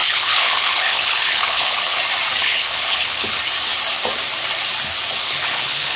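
Browned onions and ginger-garlic paste sizzling in hot oil with a splash of water in a nonstick wok, stirred with a wooden spatula that now and then scrapes the pan. The sizzle is a steady hiss.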